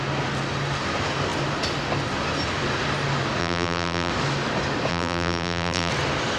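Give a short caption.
Freight train tank cars rolling past on a curve: a steady rumble of steel wheels on rail, with scattered clicks and a few short, high squeaks from the wheels.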